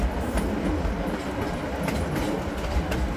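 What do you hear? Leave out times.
GE 80-ton center-cab switcher's twin Cummins NTA-855 inline-six diesel engines running hard under load, pulling up a grade, heard from the locomotive's end platform. The wheels clatter steadily over the rail joints underneath.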